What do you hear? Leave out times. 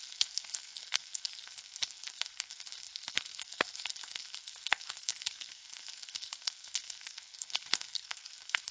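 Bacon frying in a pan: a steady sizzle full of sharp crackles and pops from the spitting fat.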